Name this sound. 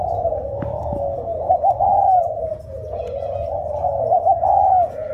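spotted dove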